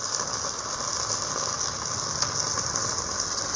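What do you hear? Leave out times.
Hot oil sizzling and crackling in an iron kadai as boiled moong dal is added to frying onions.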